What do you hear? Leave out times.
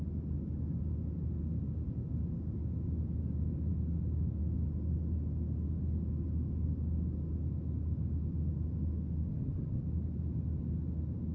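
Steady in-cabin noise of a Boeing 737-900ER in climb, heard from a window seat over the wing: the low rumble of its CFM56-7B engines and the rush of air past the fuselage, with a faint steady whine above.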